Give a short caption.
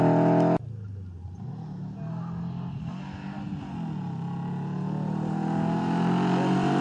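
Subaru Impreza rally car's flat-four engine revving hard and changing gear repeatedly as it slides through a tarmac corner and accelerates.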